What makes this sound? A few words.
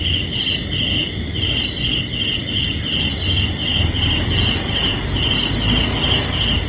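cricket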